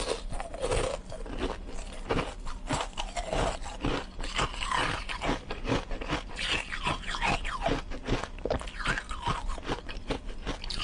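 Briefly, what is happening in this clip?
Frozen ice bars coated in matcha green tea powder being bitten and chewed, a rapid, continuous run of sharp crunches. A steady low hum sits underneath.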